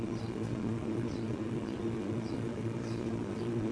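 Steady low mechanical hum with two held tones, and short high chirps, bird-like, falling in pitch and repeating about once a second.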